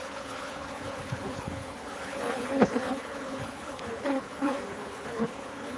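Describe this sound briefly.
Honey bees on an open brood frame, a mass of workers humming steadily at a low pitch, the buzz swelling now and then.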